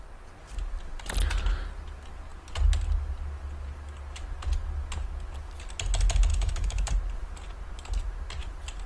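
Typing on a computer keyboard: irregular key clicks, with a quicker run of keystrokes about five and a half seconds in.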